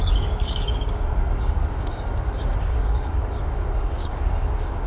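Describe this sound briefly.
Airbus A350's Rolls-Royce Trent XWB engines at taxi power, a steady low rumble with a faint steady hum.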